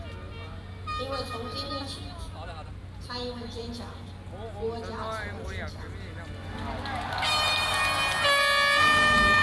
by democratic elections, Taiwan's first female president
Taipei City, Taiwan, 16 January 2016